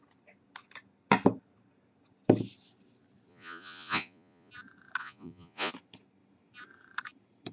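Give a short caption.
Trading card being handled into a clear plastic sleeve and a hard magnetic card holder: irregular clicks and taps, about half a dozen, with soft plastic rustling between them.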